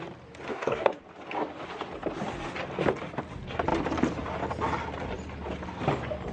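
Scrap wood and cardboard demolition debris being tossed from a truck bed into a metal dumpster: a run of irregular knocks and clatters.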